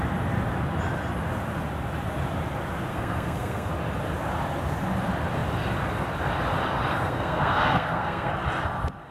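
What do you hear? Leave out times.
Jet aircraft engines running on the airfield.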